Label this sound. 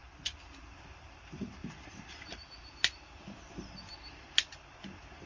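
asparagus snapping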